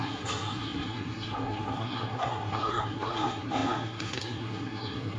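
Birds chirping and calling, many short falling chirps throughout, over a steady low hum.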